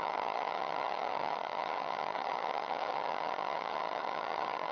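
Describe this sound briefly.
Steady running noise heard inside a passenger coach of a moving train: the loud, even rumble and hiss of the wheels on the rails and the carriage under way.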